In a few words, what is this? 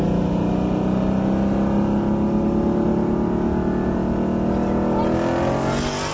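car engine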